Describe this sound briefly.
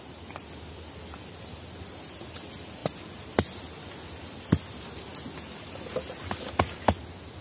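A small blade chopping into dry sticks held against a log, cutting kindling.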